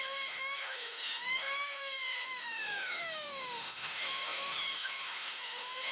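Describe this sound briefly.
Electric circular saw cutting through teak boards, a mostly high-pitched, noisy cut.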